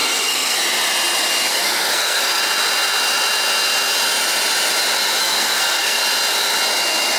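DeWalt DXV04T wet/dry shop vacuum running steadily, a constant rush of air with a thin high whine from its motor. Its hose is set at a wall nest to suck in yellow jackets.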